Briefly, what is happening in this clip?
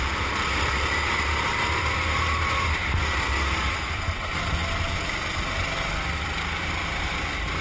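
Go-kart engine running under throttle as the kart laps, its pitch rising and falling with speed, with other karts' engines around it. A few sharp knocks cut through.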